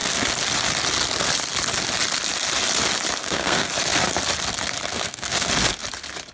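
Clear plastic bag around a plush toy crinkling and rustling as it is handled and opened by hand; the crinkling stops about six seconds in.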